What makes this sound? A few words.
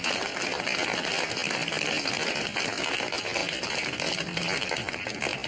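crowd applause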